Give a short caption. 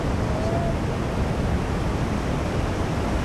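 Steady rushing of the flood-swollen Iguazu River pouring over its falls and churning through rapids, a constant even noise that doesn't let up.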